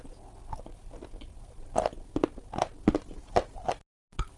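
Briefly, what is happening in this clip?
Biting and chewing a crunchy white dessert.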